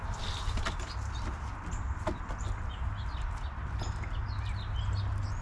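Small songbirds chirping, many short high chirps scattered throughout, over a steady low rumble.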